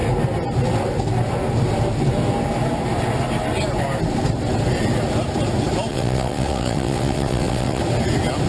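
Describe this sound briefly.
Glider on aerotow: a loud, steady rumble and rush of air in the cockpit as it rolls down a dirt strip and climbs away behind the tow plane.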